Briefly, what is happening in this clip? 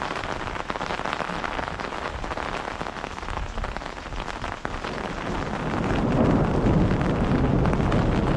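Steady rain falling on wet pavement and parked cars.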